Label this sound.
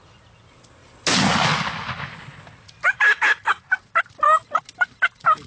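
gunshot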